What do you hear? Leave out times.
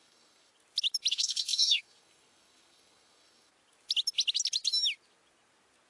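European goldfinch singing: two long bouts of fast, high twittering and trills.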